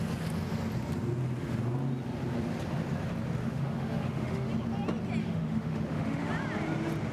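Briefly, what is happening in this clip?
Car engines idling steadily, with people talking around them.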